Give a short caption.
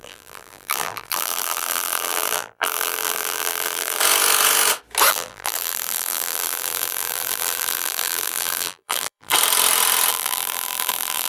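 Cordless impact driver (a Porter Cable PCC647) driving screws through 2x4 fir blocking into a wall stud.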